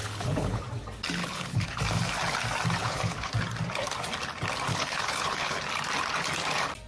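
Running water that starts suddenly about one and a half seconds in and cuts off sharply near the end, with irregular low knocks under it in the first half.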